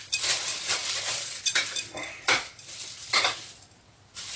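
Metal spoon scooping a hollow into a ball of mashed potato: soft scraping, then a few short clicks and clinks of the spoon about a second apart.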